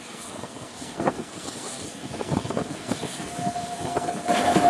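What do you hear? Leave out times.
A narrow-gauge steam tank locomotive hauling vintage carriages past.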